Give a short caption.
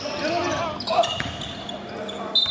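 Voices chattering in a gymnasium, with a basketball bouncing on the hardwood court a few times in sharp knocks.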